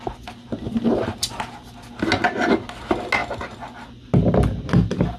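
Handling noise from a power cable and plug adapter being picked up and moved over a table: irregular rustles, taps and knocks, the loudest about four and a half seconds in, over a faint steady low hum.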